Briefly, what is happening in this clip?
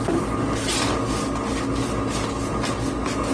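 Gloved hands handling ground-beef mixture and pressing it into a foil-lined pan.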